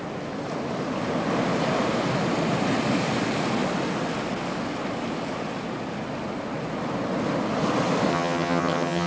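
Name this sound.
surf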